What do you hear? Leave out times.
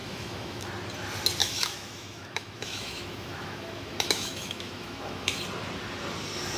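Metal fork and spoon clinking and scraping against a ceramic bowl as noodles are stirred and lifted.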